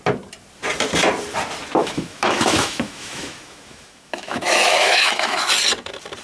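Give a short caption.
A metal spatula scraping along the inside edge of a metal baking tray to loosen a baked chocolate sponge, with the tray itself rubbed and shifted.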